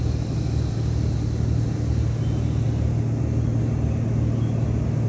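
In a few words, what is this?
city ambience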